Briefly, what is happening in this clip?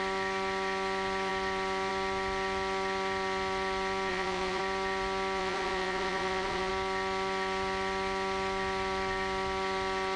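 Electric motor and propeller of a foam RC plane running at a steady throttle, heard from the onboard camera: a loud, constant whine of unchanging pitch over low wind rumble.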